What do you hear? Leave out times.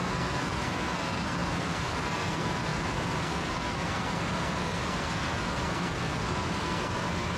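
Automatic rollover car wash gantry running over a car: a steady rushing noise with a faint, steady whine underneath.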